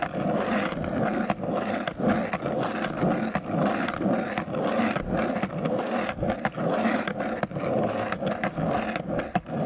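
Skateboard wheels rolling steadily over rough, cracked asphalt with a continuous gritty rumble and scattered sharp clicks. The board is being carved side to side in a zigzag pumping motion to keep it moving.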